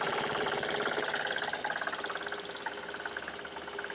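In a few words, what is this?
quilting machine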